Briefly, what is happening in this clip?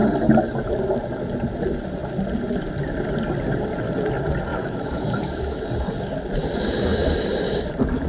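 Scuba diver breathing through a regulator underwater: three inhalations, each a short hiss, with bursts of exhaled bubbles gurgling in between.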